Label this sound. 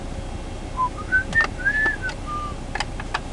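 whistling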